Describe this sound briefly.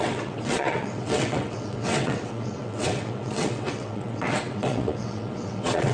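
Kitchen knife slicing a red onion on a plastic cutting board.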